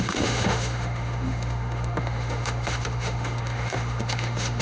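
Cardboard boxes and cases of canned Perrier being handled and shifted in a dumpster: a few knocks and rustles, loudest about half a second in, then scattered light clicks, over a steady low hum.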